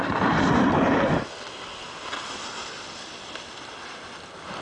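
A snowboard's edge scraping across hard-packed snow in a turn for about a second and a half, then stopping abruptly and leaving a faint hiss.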